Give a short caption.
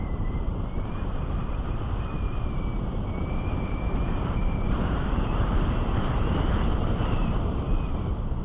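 Airflow rushing over a Musger MG12a glider's wing-mounted on-board camera microphone during a low glide toward landing, with a thin high tone that rises and falls in pitch throughout.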